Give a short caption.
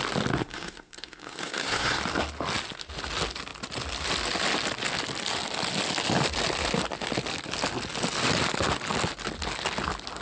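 Wrapping on a gift being torn and crumpled by hand.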